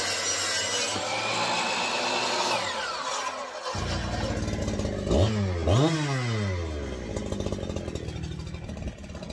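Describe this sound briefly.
An electric power tool cutting into gum timber.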